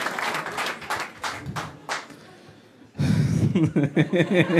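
Audience applause dying away over about two seconds. After a short lull, a man laughs in quick pulses close to a handheld microphone.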